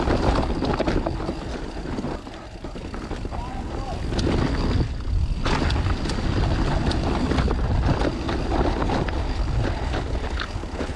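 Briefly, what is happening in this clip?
Mountain bike riding fast down a rocky forest trail: tyres rumbling over dirt, stones and dry leaves, and the bike rattling over the bumps.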